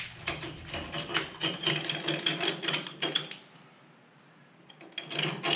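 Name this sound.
scraper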